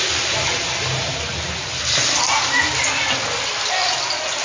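Spice-coated slices of ash gourd sizzling as they shallow-fry in hot oil in a steel wok. The sizzle grows louder about two seconds in, as a second slice goes into the oil.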